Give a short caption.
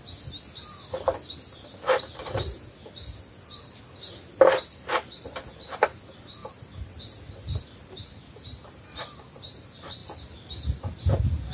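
Small birds chirping steadily.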